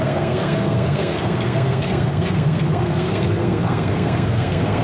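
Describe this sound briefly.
Several demolition derby cars' engines running and revving together, with their pitch repeatedly rising and falling as the drivers push into one another.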